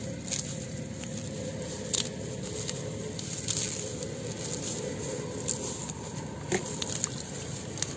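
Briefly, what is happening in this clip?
Bare hands working through grass and wet mud.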